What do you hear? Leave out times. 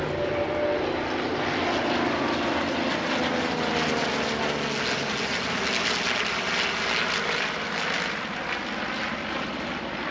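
Massed piston engines and propellers of a formation of World War II warbirds, including a Grumman Avenger and a Supermarine Spitfire, passing overhead.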